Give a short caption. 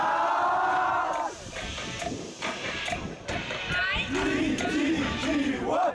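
A group of high school soccer players in a pre-game huddle shouting together. First comes a swelling yell of many voices.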